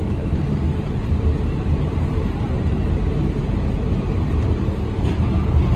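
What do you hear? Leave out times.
Interior running noise of an Alstom NS-93 rubber-tyred metro train travelling through a tunnel.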